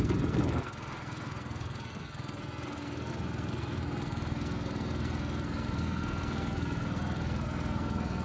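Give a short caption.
Engine of a motorized outrigger boat (bangka) running steadily under way, a constant low drone.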